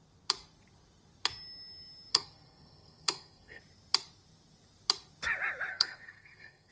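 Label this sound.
metronome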